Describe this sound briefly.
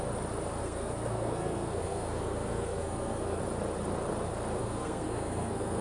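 AgustaWestland AW609 tiltrotor running on the ground with its twin turboshaft engines driving both prop-rotors.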